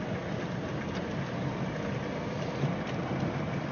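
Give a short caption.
A vehicle's engine running steadily, with road noise from driving along a rough dirt road.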